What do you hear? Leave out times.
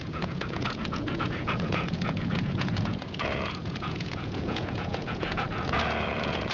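Rapid, animal-like panting and snuffling from the feral children.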